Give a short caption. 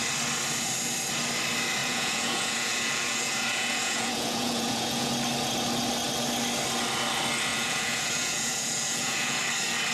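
Bench sander running steadily while the notched end of an aluminium tube is held against the abrasive, grinding the notch open and smoothing it.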